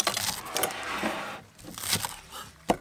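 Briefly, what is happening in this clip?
Cleaver chopping green onions on a round wooden chopping block: irregular knocks of the blade on the wood, with crisp crunching as it cuts through the stalks.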